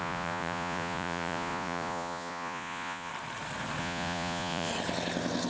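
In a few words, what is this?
truck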